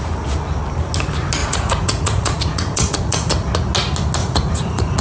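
A rapid, irregular run of sharp little clicks, about five a second, starting about a second in.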